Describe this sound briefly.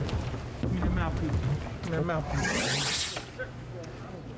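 Indistinct voices in a boxer's corner between rounds.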